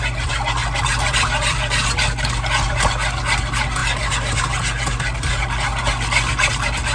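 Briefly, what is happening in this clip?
Wire whisk beating a thickening white sauce in a nonstick pot, a fast steady scraping and sloshing with a low hum underneath.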